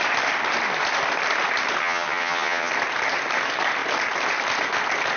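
Studio audience applauding: many hands clapping in a dense, steady patter.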